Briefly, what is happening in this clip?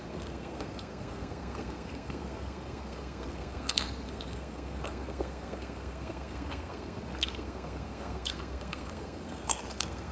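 Close-up eating of fried chicken wings: biting and chewing with scattered sharp crackles.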